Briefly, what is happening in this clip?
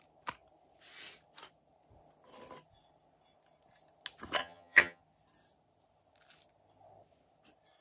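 Hard plastic toy cases and containers being handled and opened, giving irregular sharp clicks and taps, with a brief rustling pour of sequins and confetti into slime.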